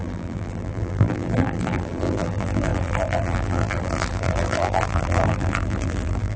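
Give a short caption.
Volvo excavator's diesel engine running steadily while the machine tears down a brick and concrete-block building, with crashing and clattering of falling masonry and timber.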